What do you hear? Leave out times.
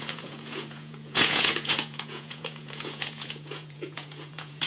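Crinkling of a plastic snack packet of cheddar sticks being handled, in irregular crackles.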